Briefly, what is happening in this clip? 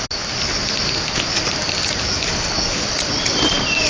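Insects buzzing steadily at a high pitch, with a few short high chirps and scattered clicks and crackles.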